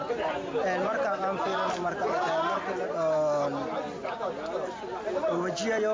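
A man speaking, with other voices chattering behind him.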